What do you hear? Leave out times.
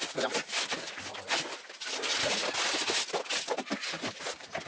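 Packing material being pulled off a new desk by hand: dense crinkling and rustling of foam, paper and plastic wrapping, with scattered scrapes and light knocks on cardboard.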